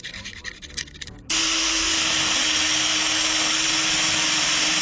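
A metal scraper scrapes old gasket off the aluminium heat exchanger's flange in quick irregular strokes. About one and a half seconds in, a cordless drill with a wire brush starts up with a sudden steady whir and hiss as it scours the gasket faces clean.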